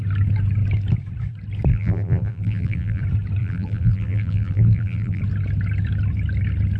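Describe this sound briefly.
Water trickling and splashing in a garden fish pond, getting louder.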